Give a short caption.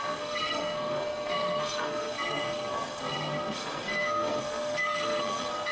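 Chicago & North Western No. 1385, a 4-6-0 steam locomotive, standing with its machinery running.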